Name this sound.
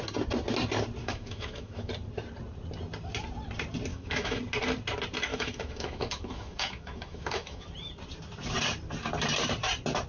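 woodworking clamps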